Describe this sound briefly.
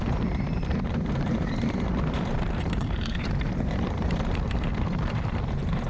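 Roller coaster ride heard from a camera on the train: wind rushing over the microphone and the train's wheels rumbling along the steel track at speed, steady throughout.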